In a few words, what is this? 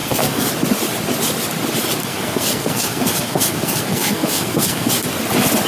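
grooming brush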